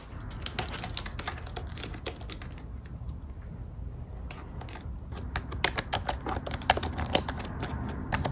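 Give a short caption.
Unboxing sounds: plastic wrap crinkling and cardboard being pulled open and torn.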